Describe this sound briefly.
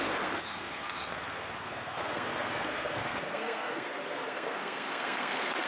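Steady rush of a stream.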